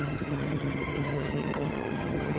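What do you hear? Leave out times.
Emergency vehicle siren wailing, slowly rising and falling in pitch over steady street noise.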